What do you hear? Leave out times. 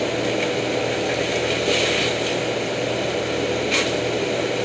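Tree-service wood chipper's engine running steadily at a constant speed, with a few brief hissy rustles on top.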